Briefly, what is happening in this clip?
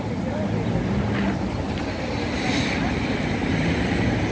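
Street ambience: a steady low rumble of wind on the phone's microphone over light road traffic, with faint voices of passers-by.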